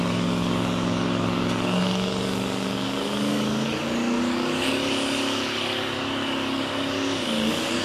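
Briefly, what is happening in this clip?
Turbo-diesel Chevrolet Silverado pulling truck under full throttle hauling the pull sled.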